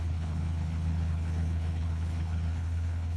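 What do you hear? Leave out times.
Diesel engine of a Bitelli BB632 asphalt paver idling steadily with a low, even hum.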